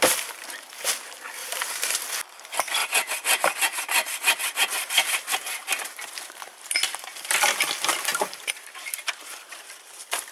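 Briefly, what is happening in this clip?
Wood being cut.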